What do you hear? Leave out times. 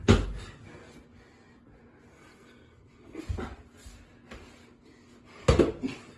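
Small basketball being dribbled on a hard floor in a small room.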